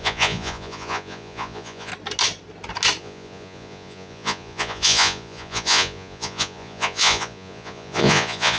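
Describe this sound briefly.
Irregular plastic clicks and clacks from a DX Fever Slot Raise Buckle toy being handled, with its slot reels turned to new symbols.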